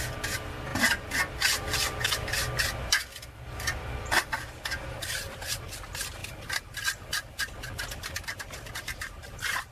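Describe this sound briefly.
Hand trowel scraping and smoothing wet concrete into a trench, in many short, irregular strokes that come in clusters with quieter pauses between them.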